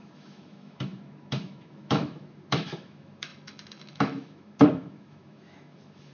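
Claw hammer striking the inside of a wooden shoe rack cabinet: about six sharp blows roughly half a second apart, the last the loudest, with a quick run of light ticks partway through.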